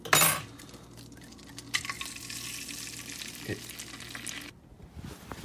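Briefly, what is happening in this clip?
Eggs sizzling in hot fat in a non-stick frying pan.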